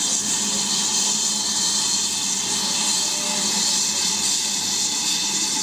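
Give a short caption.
BR Standard Class 9F steam locomotive 92212 passing close by, with steam escaping in a steady, loud hiss.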